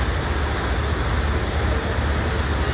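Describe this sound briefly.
Ferry under way: a steady low engine rumble under an even rushing noise of water wash.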